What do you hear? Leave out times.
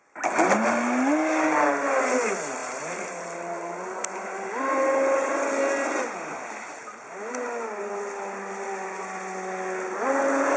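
Off-Shore Warrior RC speedboat running fast across the water, its motor whining and its pitch climbing and dropping again and again with the throttle, over a steady hiss.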